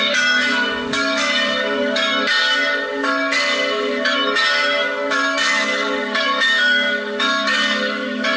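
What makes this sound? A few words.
church bell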